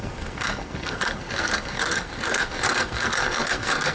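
Wavelength drive of a spectrometer's monochromator clicking as the wavelength control is turned: a few scattered clicks, then a quicker run of small clicks, several a second, from about one and a half seconds in.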